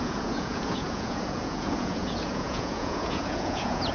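Steady outdoor background hiss, with a quick run of short, high chirps from a small bird near the end.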